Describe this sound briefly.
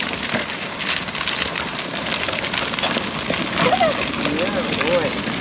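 Small goat-drawn cart rolling along an asphalt driveway: a steady crackling from the wheels on the pavement, dotted with light irregular clicks. Faint voices come and go in the background.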